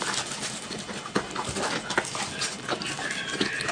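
Golden retriever's small noises among scattered soft clicks and rustles, with a thin high tone about three seconds in.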